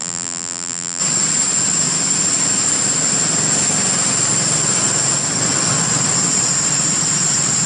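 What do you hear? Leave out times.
Steady high-pitched insect chorus, a continuous trilling drone with a faint pulsing edge, over soft outdoor ambience.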